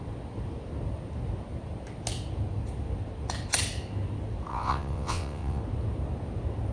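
Glock 19X 9mm pistol firing about half a dozen shots at an uneven pace between about two and five and a half seconds in, the loudest near four seconds; the sharp cracks come through faintly.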